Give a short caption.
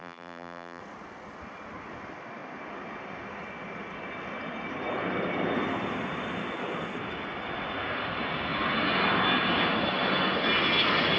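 Twin-engine jet airliner climbing out at takeoff thrust.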